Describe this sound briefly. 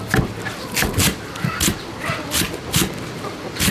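A large pot of rice soup bubbling at the boil while a metal ladle stirs and now and then knocks against the pot and wok.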